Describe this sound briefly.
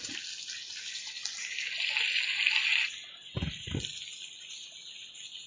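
Pork, carrots and potatoes sizzling in a metal wok as they are stirred together.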